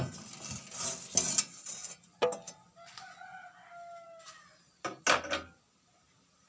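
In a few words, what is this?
metal cover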